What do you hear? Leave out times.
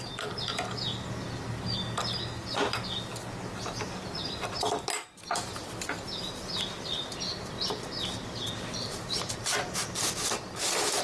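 Hand tools clinking, knocking and scraping against the cast-iron drive unit of a South Bend lathe during disassembly, with scattered short high squeaks.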